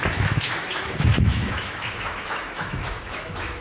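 Audience applauding: a dense, even patter of many hands clapping, with a low thump about one and a half seconds in.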